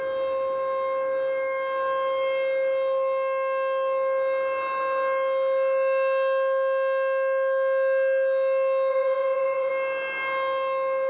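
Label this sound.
siren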